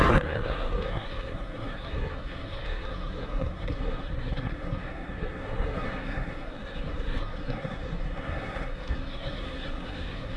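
Automatic scooter being ridden at a steady speed, its engine and tyre noise mixed with wind rumbling on the camera microphone. A louder sound with pitched tones cuts off abruptly under half a second in.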